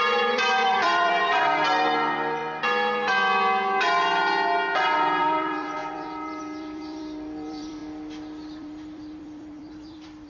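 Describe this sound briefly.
A peal of five rope-rung church bells tuned in E-flat, swinging on wheels and striking in quick succession.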